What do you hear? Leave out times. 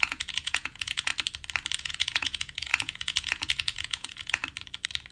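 Rapid, continuous typing on a 40% custom mechanical keyboard with Gateron CJ linear switches, an aluminium plate and DCS keycaps, gasket-mounted on top and O-ring-mounted below. The keystrokes come in a dense, unbroken stream.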